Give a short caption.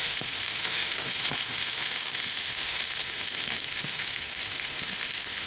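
Chopped potatoes, carrots, tomatoes and a meatball frying in a metal pan over a campfire.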